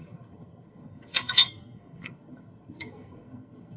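Hands handling a pair of 6.5-inch car speakers and their metal grilles in their box. There is a short cluster of clinks and clicks about one and a half seconds in, then a couple of lighter ticks.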